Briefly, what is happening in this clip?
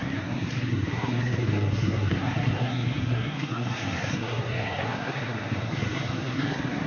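Busy street ambience of motorcycle and car engines running and passing, mixed with the chatter of many people.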